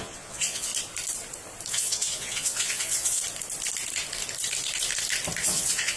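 Mustard and cumin seeds spluttering in hot oil in a small tempering pan: a continuous crackle of many small, quick pops over a sizzle.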